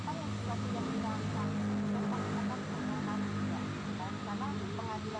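A loud, steady low motor drone, with a woman talking over it.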